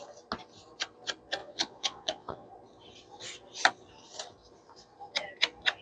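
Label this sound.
ink dabbing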